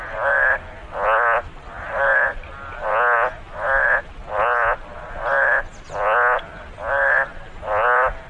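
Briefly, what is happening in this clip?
Frog croaking in a steady rhythm.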